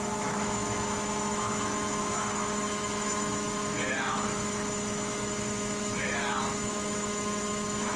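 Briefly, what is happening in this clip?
Steady electrical hum over a constant hiss.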